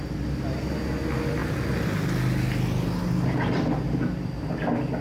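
Steady engine hum of a motor vehicle that grows louder toward the middle and then eases off, with a single sharp knock near the end.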